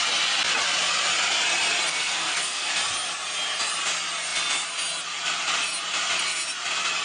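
Electric angle grinder with an abrasive disc grinding the steel of a forged sword blade: a steady grinding hiss over a low, even motor hum.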